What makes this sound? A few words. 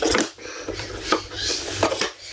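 wooden boards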